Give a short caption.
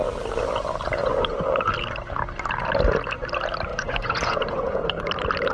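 Underwater sound picked up by a camera in its housing: water rushing and bubbling around it as the diver swims, with a steady crackle throughout.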